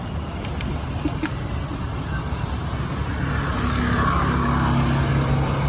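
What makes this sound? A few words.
vehicle engine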